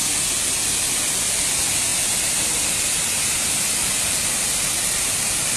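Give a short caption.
Steady rush of a waterfall: a constant hiss of falling water, even in level throughout.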